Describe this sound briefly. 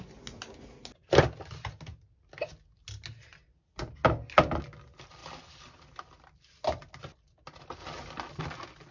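Sharp knocks and taps of kitchenware on a countertop.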